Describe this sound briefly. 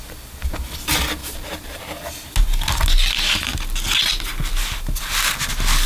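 A vinyl LP being handled with its paper inner sleeve and cardboard jackets.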